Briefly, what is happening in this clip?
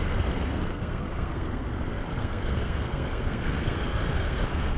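Radio-controlled model airplane in flight, heard from its onboard camera: steady wind rush on the microphone with the motor's whine over it.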